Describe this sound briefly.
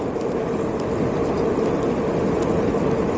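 A bicycle rolling along at speed: steady rolling and rushing-air noise with a constant hum, growing gradually louder, with a couple of faint clicks.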